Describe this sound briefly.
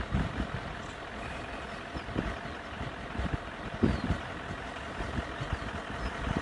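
Car engine idling steadily, heard from inside the vehicle, with irregular low thumps.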